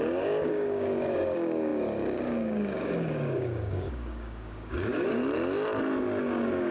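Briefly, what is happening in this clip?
Audi C8 RS7's twin-turbo V8 free-revving again and again through a Fi valvetronic catback and catless downpipe with the valves open.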